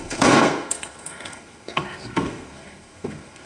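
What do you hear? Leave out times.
Knocks and clatter on wood.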